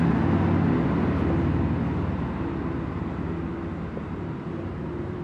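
Steady machine hum with a rushing noise, easing off slightly toward the end.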